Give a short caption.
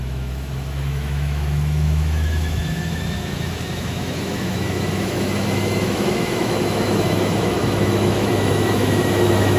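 ATR220 'Swing' diesel multiple unit pulling away: its diesel engines run up under load and the sound grows steadily louder as the train gathers speed past, with a faint whine rising in pitch.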